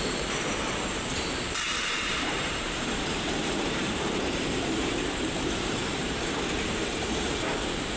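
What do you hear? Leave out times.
IBR roof panel roll forming machine running, steel sheet passing through its forming roller stations. A steady mechanical noise is broken by occasional sharp metallic knocks.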